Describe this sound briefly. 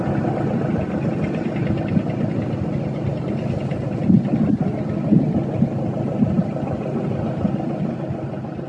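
A Mitsubishi 4D31 four-cylinder diesel in a wooden cargo boat running steadily.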